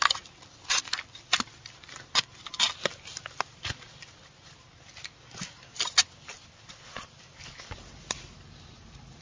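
Ginger clumps being pulled up by hand and shaken and knocked free of soil: roots tearing and dirt crumbling in a run of short, irregular snaps and rustles that dies away about eight and a half seconds in.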